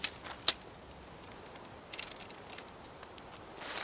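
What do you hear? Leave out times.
Shock-corded metal tent poles clicking and clinking as their sections are unfolded and snapped together.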